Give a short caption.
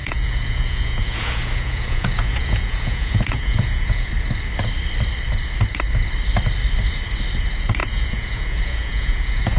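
Computer mouse clicking.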